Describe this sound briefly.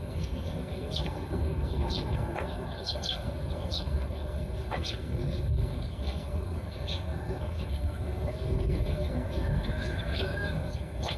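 Bird chirps: many short, high calls scattered throughout, over a steady low rumble.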